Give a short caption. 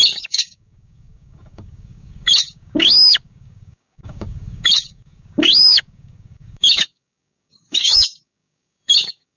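Buff-banded rail calling.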